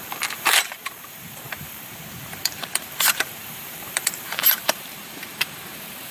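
Shells being loaded into the tube magazine of a Benelli SuperNova 12-gauge pump-action shotgun: a scattered series of sharp clicks, the loudest about a second in and a cluster a little after the middle.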